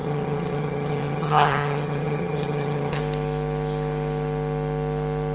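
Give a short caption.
Steady electrical hum with a buzzy stack of overtones, unchanging throughout.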